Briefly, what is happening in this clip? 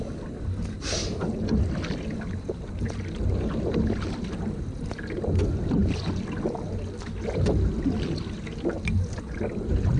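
Single-blade paddle strokes driving a sprint canoe.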